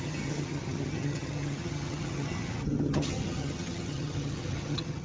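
Heavy rain falling on a car, heard from inside the cabin over a steady low rumble, briefly louder about three seconds in.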